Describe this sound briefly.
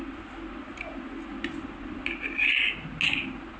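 Knife blade clicking against a plate as a block of paneer is cut into cubes: about six separate sharp clicks.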